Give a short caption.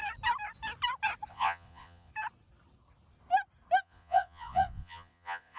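New Zealand Huntaway puppies yapping in high-pitched yips as they chase sheep.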